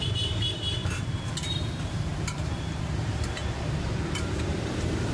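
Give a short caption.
Street traffic: a steady low engine rumble from passing vehicles, with scattered light clicks and knocks.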